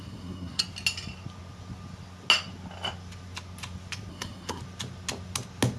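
Pestle pounding chopped tomatoes with freshly ground spices in a mortar: a few scattered knocks, the sharpest about two and a half seconds in, then steady strokes about three a second. A low steady hum runs underneath.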